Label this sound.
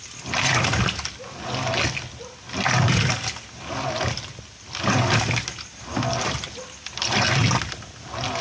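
washing machine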